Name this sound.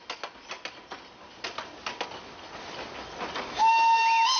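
steam whistle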